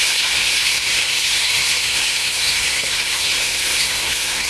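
Ginger-garlic and green chilli paste frying in hot oil in a karahi, a steady loud sizzle, stirred with a wooden spatula.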